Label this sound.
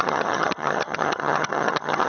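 applause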